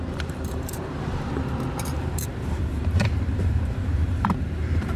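Scattered light clicks and small rattles of hands handling things in a car's interior, over a steady low hum.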